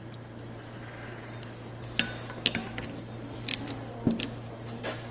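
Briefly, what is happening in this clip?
Metal parts of a power steering pump clinking and tapping as a bolt and bracket are handled and fitted by hand.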